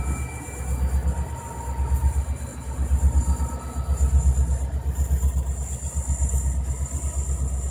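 Union Pacific diesel-electric freight locomotives rolling slowly past close by, their engines giving a steady low rumble with a fast pulsing beat.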